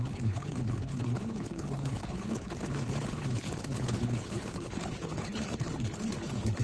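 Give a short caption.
Heavy rain pelting a car's windshield and roof, heard from inside the car: a steady hiss with fine scattered pattering.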